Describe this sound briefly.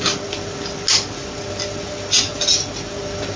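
Foil lid being peeled off a plastic dessert pot: faint rustling with a few sharp, unevenly spaced clicks.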